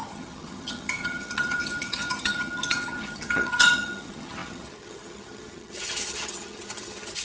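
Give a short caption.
A spoon stirring a sauce of soy sauce and cornstarch in a glass measuring cup, clinking sharply against the glass a few times.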